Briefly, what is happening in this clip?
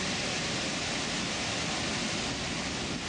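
Glacier-fed waterfall plunging through a narrow rock gorge.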